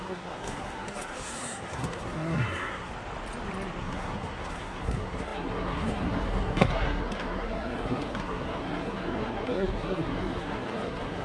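Steady rush of a shallow stream's current, with a short voice sound about two and a half seconds in and a single sharp click about six and a half seconds in.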